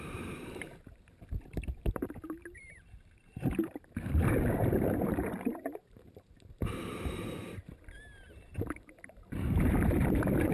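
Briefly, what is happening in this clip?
Scuba regulator breathing, heard underwater through a GoPro dive housing.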